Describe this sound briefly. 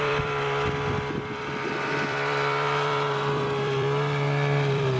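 Two-stroke engine of a 1995 Polaris Indy Trail 500 snowmobile running at a steady pitch as the sled pushes through deep snow.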